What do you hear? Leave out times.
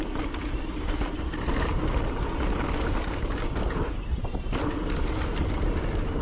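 Mountain bike riding fast down a dirt singletrack: tyres rumbling and the bike rattling over the rough trail, with wind buffeting the camera's microphone.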